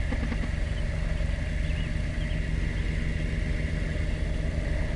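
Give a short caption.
A motor vehicle engine idling steadily, a constant low hum with a few faint high chirps over it.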